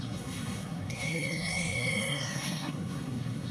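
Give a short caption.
Unweaned kitten mewing in thin, high-pitched cries.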